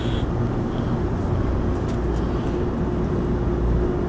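Steady low background rumble with a faint hum and a faint, regular high-pitched ticking of about six a second.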